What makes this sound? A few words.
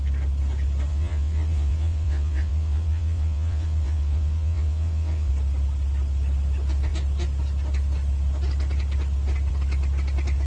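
ducks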